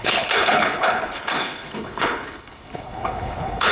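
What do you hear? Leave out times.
Sharp metallic clicks and taps from a sheet-steel repair panel being handled and held up against a car's sill.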